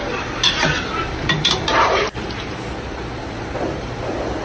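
Slotted metal spatula scraping and clinking against a nonstick frying pan as chicken pieces are stirred in oil, a few short scrapes ending about two seconds in, then only a faint steady background.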